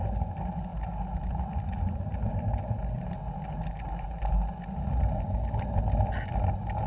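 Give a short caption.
Model railway train running along the track, heard from a camera riding on it: a steady motor hum over a low rumble of wheels on rail. A few sharp clicks come from the wheels crossing track joints and pointwork.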